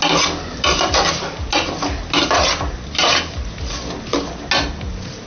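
Perforated metal spatula scraping and knocking against a metal pot as it stirs a thick tomato-onion masala, in about nine uneven strokes that stop about a second before the end.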